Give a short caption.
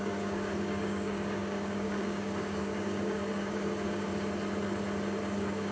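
Bernardo conventional metal lathe starting up and running steadily with an even motor and gearbox hum, while facing an acrylic (Plexiglas) tube.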